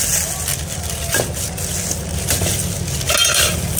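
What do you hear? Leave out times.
A cleaver hacking at a sugarcane stalk to cut off its leafy top: irregular sharp knocks with scraping in between.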